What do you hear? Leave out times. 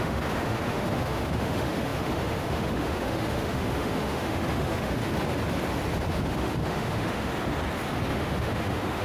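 Hailstorm: hail and rain pelting down as a dense, steady noise of countless small impacts.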